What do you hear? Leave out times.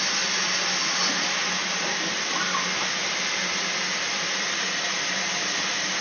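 Weeke BMP 195 CNC machining centre running: a loud steady whirring hiss.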